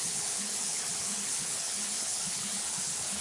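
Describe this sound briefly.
Airless spray gun from a Graco Ultra Max II 695 electric piston-pump sprayer spraying paint in a steady high-pressure hiss, with a low regular pulsing underneath from the pump.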